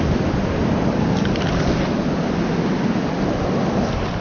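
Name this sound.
whitewater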